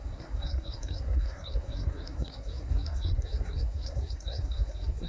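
A small bird chirping over and over, about four short rising chirps a second, over a low rumble of wind on the microphone.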